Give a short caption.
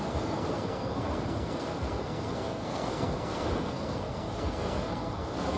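Heavy rain on the roof and windshield of a moving vehicle, with tyre noise on the flooded road, heard from inside the cabin as a steady loud rush.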